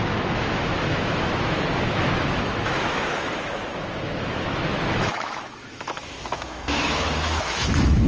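Rushing water, a steady full-range rush like a waterfall. About five seconds in it drops away, leaving a few small splashes. A deep low rumble then swells up near the end and is the loudest sound.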